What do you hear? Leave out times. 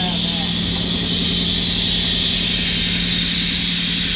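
Ship's engine-room starting air compressor running steadily and loud: a constant low hum under a hiss, with no change in speed or load.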